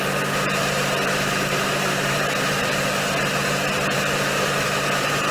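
Steady low mechanical hum with a faint steady whine above it: the room tone of a running machine, unchanging throughout.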